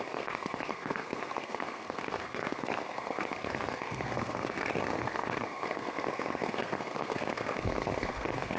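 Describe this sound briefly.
Steady rain falling, a dense patter of countless small drops hitting the lake surface and ground.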